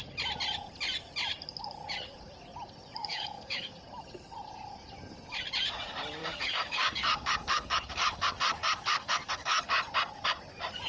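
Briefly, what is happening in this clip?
Egyptian geese calling.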